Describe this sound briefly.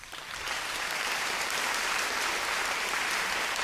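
Audience applauding.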